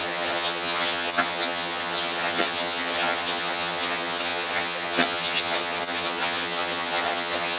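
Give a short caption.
Rain pattering.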